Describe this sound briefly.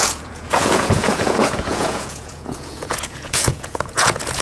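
Crinkling and crackling of a foil-wrapped trading-card pack and its box packaging being handled and unwrapped, in irregular rustles with short lulls.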